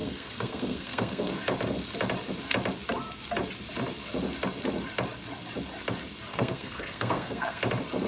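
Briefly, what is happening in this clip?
Butter melting and sizzling in a hot skillet, with frequent irregular scrapes and taps of a utensil stirring it around the pan.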